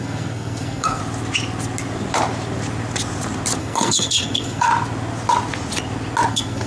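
Pickleball paddles striking the plastic ball in a doubles rally: a series of sharp pops, about eight, coming quicker in the second half of the point, with brief sneaker squeaks on the hard court.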